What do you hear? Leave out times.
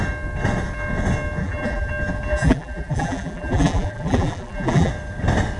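CN freight train cars rolling past: a steady run of wheel clacks over rail joints and the junction's crossing diamond, with a steady high-pitched ringing tone throughout.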